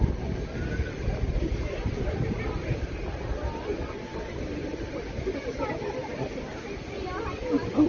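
Indistinct chatter of several people talking around, with no single clear voice, over a steady rushing background noise; a few voices come a little closer and louder near the end.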